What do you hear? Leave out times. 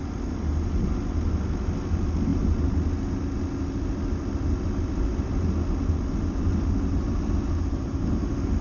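Dacia Duster driving: steady engine and tyre noise with a constant low hum.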